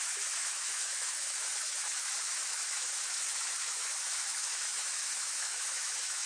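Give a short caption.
Small waterfall pouring into a pool.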